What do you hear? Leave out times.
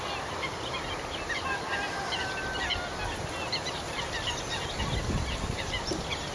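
A flock of waterbirds calling, many short, sharp calls overlapping.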